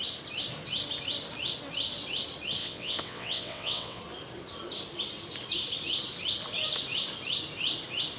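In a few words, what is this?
animal chirping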